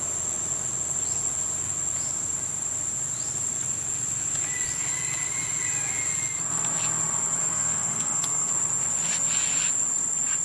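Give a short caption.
Insects droning steadily at one high pitch, with a couple of faint short chirps in the background.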